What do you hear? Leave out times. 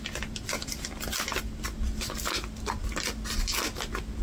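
Paper greeting-card envelope being opened and handled: a string of short, irregular paper rustles and crinkles.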